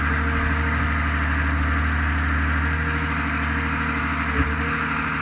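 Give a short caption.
Forestry forwarder's diesel engine running steadily while its crane unloads and sorts logs, with about five short, sharp knocks of logs being handled spread through.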